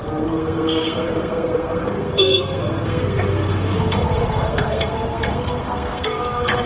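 Omelettes and buns sizzling on a large flat iron griddle (tawa), with a metal spatula clinking and scraping on the iron, the loudest clink about two seconds in and more towards the end. Busy street noise runs underneath.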